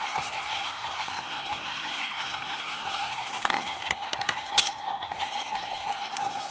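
Motorized Thomas TrackMaster toy train running along plastic track: a steady, high motor whine with a mechanical rattle. A few sharp clicks come between three and a half and four and a half seconds in, as a plastic ball rolls down a spiral chute. The sound cuts off suddenly near the end.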